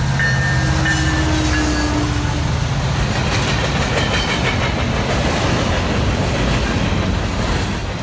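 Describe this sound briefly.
Union Pacific SD70ACe diesel locomotive approaching, its engine rumble building.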